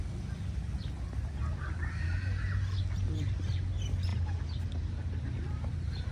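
Scattered short bird calls and clucks, likely from the ducks and other fowl around the pond, over a steady low hum.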